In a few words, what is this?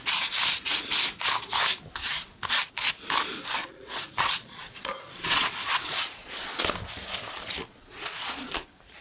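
pastry brush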